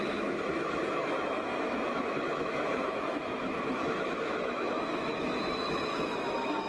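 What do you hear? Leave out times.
Alstom Citadis 402 Luas tram approaching and running past on its rails.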